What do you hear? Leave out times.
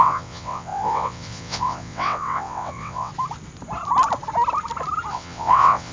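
A flock of Bronze Orlop turkeys chirping: many short, high calls, one after another and overlapping, with a few sharp clicks between them.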